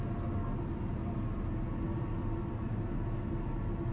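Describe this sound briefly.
John Deere combine running while harvesting corn, heard from inside the cab: a steady engine and machinery drone.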